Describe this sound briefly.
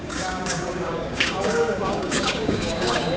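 Fencers' footwork on the strip: scattered short stamps and shoe squeaks over the murmur of talk in a large hall.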